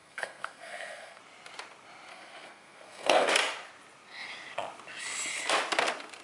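Plastic toy guitar being handled and knocked about: a loud scraping rush about two and a half seconds in, then a run of sharp clicks and knocks.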